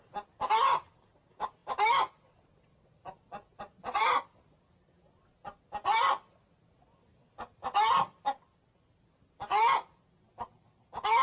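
Hen clucking: short clucks between louder, drawn-out squawks about every two seconds.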